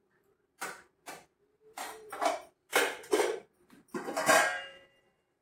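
Steel kitchen vessels and utensils clinking and clanking as rice is scooped into a pot and a steel lid is set on it. The knocks come one after another, growing louder, and the loudest rings briefly.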